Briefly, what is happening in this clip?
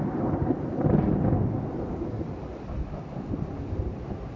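Thunder after a close lightning flash.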